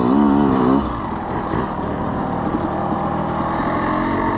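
Two-stroke dirt bike engine revved in quick up-and-down throttle blips for about a second, then running lower and steadier.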